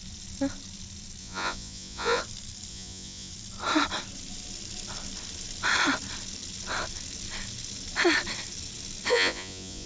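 A woman's short breathy gasps and exclamations, about seven of them, each dropping in pitch, over a steady faint hiss.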